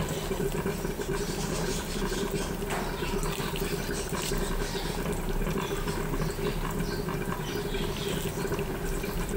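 Pot of noodle-soup broth simmering on the stove: faint, irregular small bubbling pops over a steady low hum.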